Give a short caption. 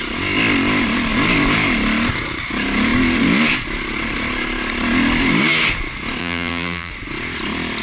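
Off-road dirt bike engine revving up and down as the bike rides a rough trail, with clattering and scraping from the bike over the ground.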